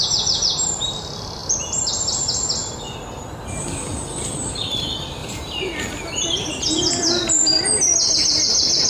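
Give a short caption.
Songbirds singing: high, rapid trilled phrases repeated over and over with short gaps, several overlapping.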